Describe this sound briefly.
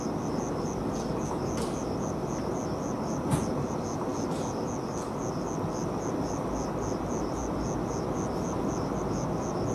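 A night insect chirping steadily in a fast, even pulse, high-pitched, over a steady low rumble.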